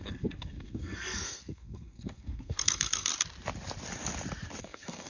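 Beef cattle herd close by, moving about in hay on frozen ground: irregular low thumps and rustles, with a quick rattle of clicks about two and a half seconds in.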